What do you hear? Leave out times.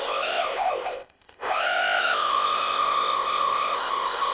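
Husqvarna T540i XP battery top-handle chainsaw cutting three cookies off a 7-inch spruce log. The electric motor's whine sinks in pitch as the chain bites into the wood and rises sharply as each cut breaks through, with short stops between the cuts.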